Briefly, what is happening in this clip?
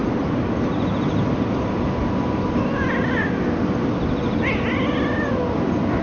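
Cat meowing.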